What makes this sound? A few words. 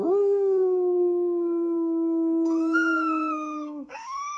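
puppy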